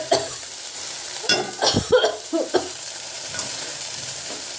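A metal spatula scrapes and stirs a crumbly fried mixture in a metal wok over a steady sizzle. The scrapes come in uneven strokes, loudest about two seconds in.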